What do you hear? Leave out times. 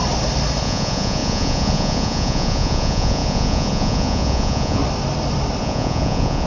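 2016 International Lonestar semi-truck's engine running steadily, heard from inside the cab as an even low rumble with a steady hiss over it.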